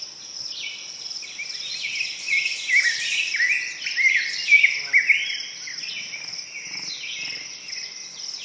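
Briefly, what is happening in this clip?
Woodland birdsong.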